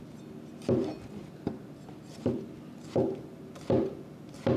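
Cleaver chopping a tomato on a cutting board: six sharp knocks of the blade hitting the board, evenly spaced about three-quarters of a second apart.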